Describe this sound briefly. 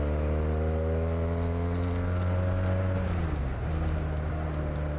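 Benelli motorcycle engine accelerating.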